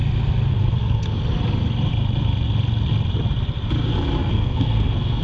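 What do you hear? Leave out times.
Motorcycle engine running while riding at road speed, with wind rushing on the microphone; the engine note rises and falls gently as the speed changes.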